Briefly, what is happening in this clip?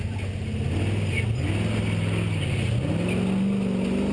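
Off-road truck's engine revving again and again as it climbs a trail, its pitch rising and falling with the throttle.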